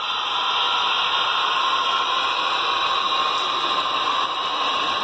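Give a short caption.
Athearn Genesis SDP40 HO-scale model diesel and its passenger cars rolling on the layout track.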